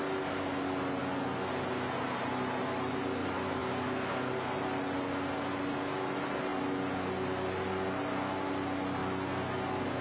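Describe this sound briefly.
Corrugated cardboard production line machinery running: a steady machine hum with several held tones and a faint high whine.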